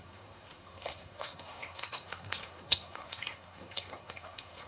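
Crisp, irregular crunching and mouth clicks of someone biting and chewing raw green mango, the loudest crunch about three seconds in.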